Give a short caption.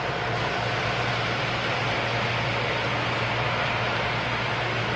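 O-scale model passenger train of the Baltimore & Ohio Columbian rolling past on two-rail track.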